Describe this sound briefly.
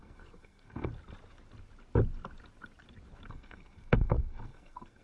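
Kayak paddle strokes in calm water.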